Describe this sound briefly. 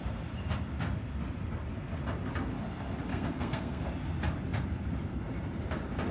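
Loaded timber wagons of a heavy freight train rolling past close by, a steady rumble with a fast irregular clatter of wheels over rail joints.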